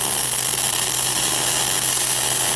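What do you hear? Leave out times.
MIG welder running a bead around the joint between a rod eye and a chrome hydraulic cylinder rod: a steady arc hiss and crackle over a low hum.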